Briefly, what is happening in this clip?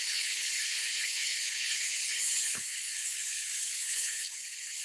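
Hot oil sizzling steadily around a whole chicken deep-frying in a pot: a dense, even hiss.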